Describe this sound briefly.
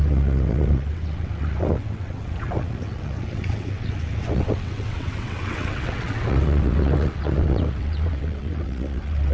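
Wind buffeting the microphone over the steady low rumble of a moving vehicle, with irregular dull thumps throughout.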